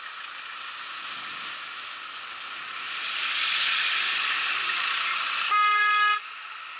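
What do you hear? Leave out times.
Steady road and traffic noise heard from a bicycle, swelling as a vehicle passes.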